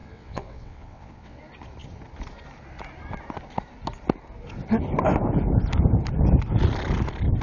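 Tennis rally on a hard court: sharp, scattered pops of rackets striking the ball and the ball bouncing. From about five seconds in, louder quick footsteps running across the court and rustling close to the body-worn microphone.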